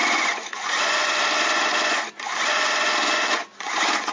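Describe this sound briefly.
Domestic sewing machine free-motion quilting with a spring-loaded quilting foot, running fast in long steady runs.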